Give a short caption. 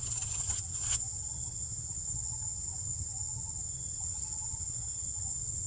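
Steady, high-pitched drone of insects, crickets or cicadas, unbroken throughout.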